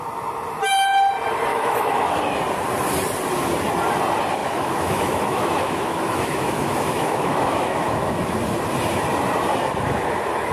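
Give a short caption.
Italo high-speed electric train running through the station without stopping.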